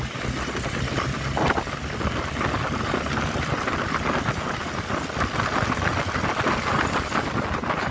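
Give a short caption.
A moving road vehicle's engine and tyre noise, heard at an open side window, with wind buffeting the microphone.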